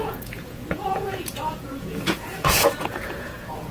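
A quiet room with faint murmured voices and a single sharp knock a little before three seconds in.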